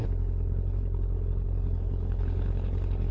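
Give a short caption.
Yamaha Apex snowmobile's four-stroke, four-cylinder engine.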